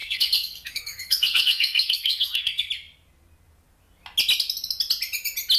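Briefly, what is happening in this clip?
White-rumped shama singing loudly: long bursts of rapid, high chattering notes broken by short pauses, with clearer falling whistled phrases in between.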